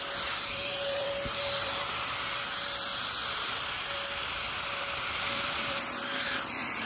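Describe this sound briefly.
Electric fogger's motor running steadily with a high, hissing whine as it puts out disinfecting mist.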